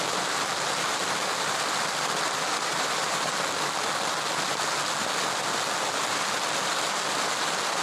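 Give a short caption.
Steady rain falling on a lake surface: an even hiss with no single drops standing out.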